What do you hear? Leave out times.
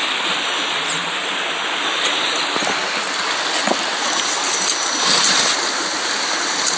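Steady rush of flowing river water, with a few light clicks and knocks scattered through.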